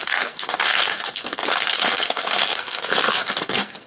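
Foil blind-bag wrapper crinkling rapidly as it is handled and pulled open by hand, stopping just before four seconds in.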